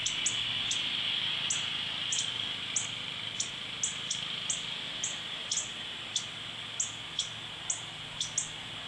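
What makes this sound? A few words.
cardinal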